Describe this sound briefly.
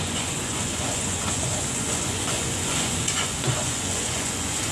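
Beaten eggs frying in oil in a non-stick pan, a steady sizzle, with a few taps and scrapes of a slotted spatula against the pan as the eggs are broken up.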